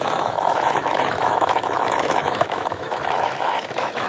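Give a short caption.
Ball-bearing wheels of a carrinho de rolimã rolling over asphalt: a steady, rough rolling rattle full of small clicks.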